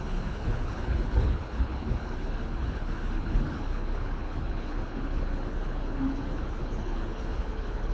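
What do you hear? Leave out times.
Hong Kong double-decker electric tram running along its rails, a steady low rumble of wheels and car body heard from the upper deck.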